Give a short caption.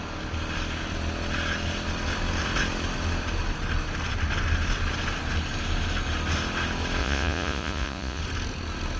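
2003 Yamaha Grizzly 660 ATV's single-cylinder four-stroke engine running under way on a trail, its pitch rising and falling with the throttle.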